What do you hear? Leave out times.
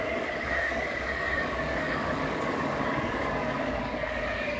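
NS ICMm 'Koploper' electric intercity train passing through the station.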